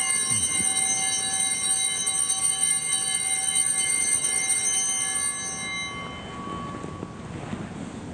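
Altar bells ringing at the elevation of the host: a bright, shimmering ring of several high bell tones held at an even level for about five and a half seconds, then dying away.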